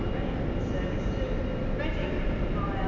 The many sounds from the main concourse of this this very busy railway station. MixPre 6 II with 2 x Sennheiser MKH 8020s.